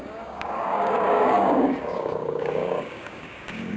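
A loud, rough creature roar that builds over about a second, peaks and cuts off about three seconds in.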